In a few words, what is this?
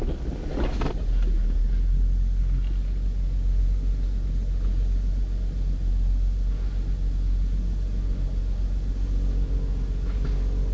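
vehicle engine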